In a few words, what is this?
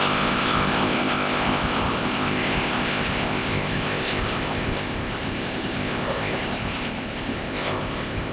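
freight train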